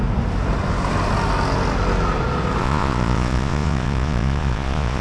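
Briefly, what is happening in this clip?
Road traffic noise.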